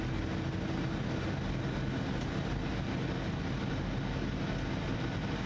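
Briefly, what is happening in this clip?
Boeing 767 cabin noise: a steady jet engine and airflow hum with several steady tones.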